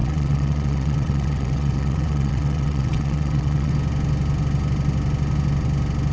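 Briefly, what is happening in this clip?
Truck engine idling steadily, heard from inside the cab while the truck stands at a red light.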